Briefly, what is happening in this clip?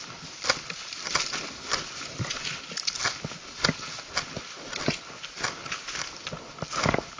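A hiker's footsteps crunching through dry leaf litter and twigs on a forest path, with the clicks and knocks of a hiking pole. The steps are irregular, with several sharper knocks among them.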